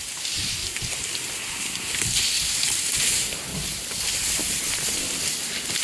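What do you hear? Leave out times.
African bush elephants feeding in dry grass close by: rustling and tearing of grass as trunks pull it up, with sharp snaps and clicks scattered through, over a steady high hiss.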